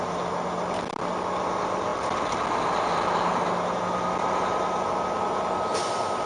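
Mack CXU613 tractor's diesel engine running and road noise heard from inside the cab while driving in traffic. About five and a half seconds in comes a brief sharp hiss, and the deep engine rumble drops off.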